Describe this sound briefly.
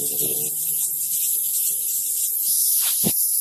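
Aerosol spray can hissing steadily as black paint is sprayed onto die-cast model car parts.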